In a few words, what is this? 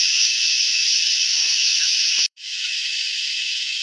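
insects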